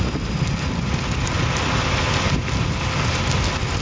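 Strong wind buffeting the camcorder microphone in a steady low rumble as a tornado nears.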